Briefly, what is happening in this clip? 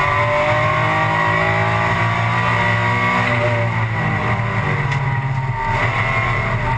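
Alfa Romeo 156 GTA race car's V6 heard from inside the cockpit, driven hard: the engine note climbs steadily through each gear and drops back at every upshift. A few times it falls away in quick steps as the driver brakes and shifts down.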